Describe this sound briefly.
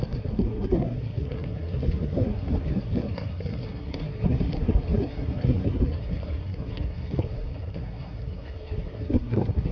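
Water rushing and slapping along the hull of a Hobie Adventure Island sailing kayak under way, mixed with wind noise on the microphone.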